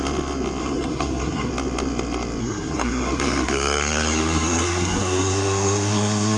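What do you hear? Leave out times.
80cc motorbike engine running under way.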